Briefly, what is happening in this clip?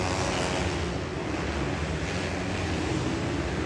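Several motocross bikes revving and running around an indoor arenacross track, their engine notes rising and falling over steady, echoing arena noise.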